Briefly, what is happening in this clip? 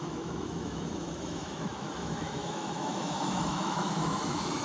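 Airbus A320 jet engines running: a steady rush with a thin high whine, growing gradually louder.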